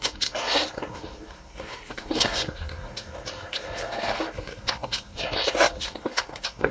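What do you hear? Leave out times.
Close-up mouth sounds of eating braised fish: wet chewing, sucking and slurping, broken by many short sharp clicks and smacks.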